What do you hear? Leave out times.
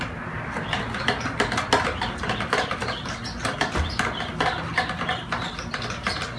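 A spoon stirring a thick sour cream and kefir mixture in a plastic mixing bowl: quick, continuous scraping and clicking against the bowl.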